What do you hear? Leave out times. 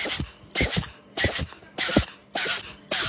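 A hairless cat hissing over and over, about eight short sharp hisses in a steady rhythm, each with a faint throaty edge.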